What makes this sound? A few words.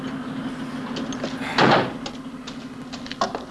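truck door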